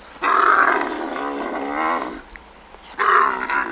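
Camel bellowing as it goes down onto its knees: a long, wavering groan, then a shorter one about three seconds in.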